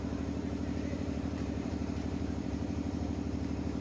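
An engine running steadily at low speed with an even, rapid throb.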